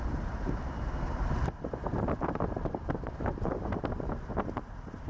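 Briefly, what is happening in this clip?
Wind buffeting the microphone over the rumble of a moving vehicle, with many short crackles and thumps.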